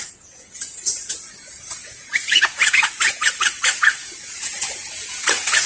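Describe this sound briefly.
Stripe-throated bulbul calling.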